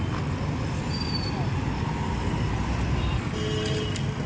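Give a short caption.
Road traffic at a busy street checkpoint: a steady rumble of motorbike and auto-rickshaw engines with people talking and a few short horn toots.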